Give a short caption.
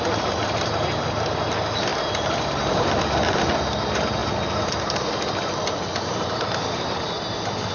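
Interior noise of a moving road vehicle: a steady engine drone with a low hum that shifts in pitch several times, over road noise, with a few brief rattles.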